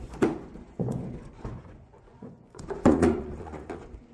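Inflated latex balloons being handled and twisted together by their necks: rubber squeaks and a few soft knocks, the loudest about two and a half seconds in.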